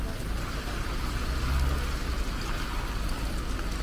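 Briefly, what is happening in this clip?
Heavy rain falling steadily on a wet street and pavement, a continuous hiss with fine pattering.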